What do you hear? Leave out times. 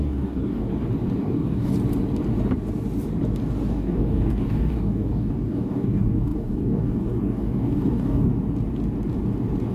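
Nissan V36 Skyline 250GT's 2.5-litre VQ25 V6 and tyre rumble heard from inside the cabin while driving along at steady speed.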